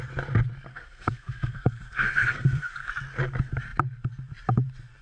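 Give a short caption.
Irregular knocks and thumps of a running person's footsteps, with the body-worn action camera jolting at each stride, over a low rumble.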